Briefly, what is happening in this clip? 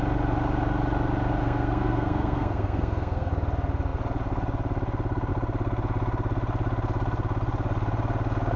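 Royal Enfield Himalayan's 411 cc single-cylinder engine running steadily while the bike is ridden along a muddy trail, picked up by a helmet microphone.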